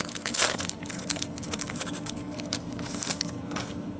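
Foil trading-card pack wrapper crinkling as the cards are pulled out of the opened pack; the crinkling is densest in the first second, then thins to scattered crackles and fades.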